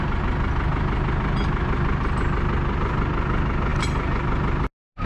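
Heavy diesel engine running steadily, a low even drone. The sound cuts out completely for a moment about five seconds in.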